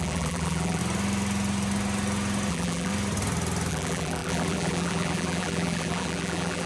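John Deere 111 lawn tractor's 11 hp single-cylinder Briggs & Stratton engine running steadily. About three and a half seconds in, the mower blades are engaged and the engine note shifts slightly lower as it takes up the spinning deck.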